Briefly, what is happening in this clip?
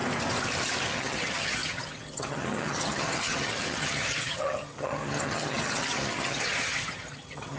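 Water running and splashing inside a Panasonic 16 kg top-loading washing machine's tub.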